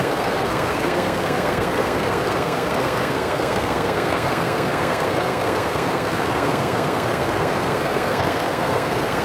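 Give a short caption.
Shallow river water rushing and splashing over rocks and around stone stepping stones: a steady, even rush with no break or change.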